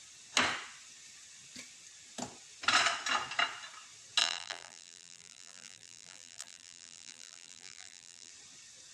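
Onions and spices sizzling faintly and steadily in a frying pan, with several sharp clinks and knocks of kitchen utensils and containers in the first half.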